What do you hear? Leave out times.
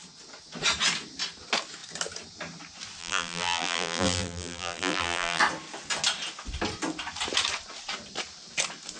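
DeWalt cordless drill/driver running.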